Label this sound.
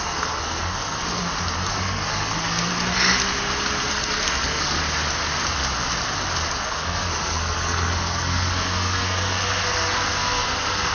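traffic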